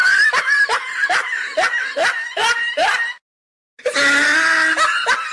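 Loud, high-pitched screaming and laughing voices, in quick repeated falling cries about two or three a second, broken by a half-second of dead silence about three seconds in.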